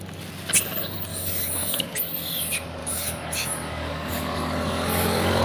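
A troop of long-tailed macaques gives several short, sharp, high squeaks and scuffs, mostly in the first three seconds. A steady low engine hum runs underneath and grows a little louder toward the end.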